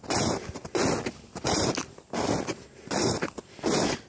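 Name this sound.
footsteps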